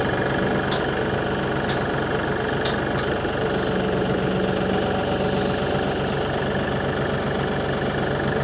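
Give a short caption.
Kioti DK6010 SE compact tractor's diesel engine running as the tractor is driven slowly.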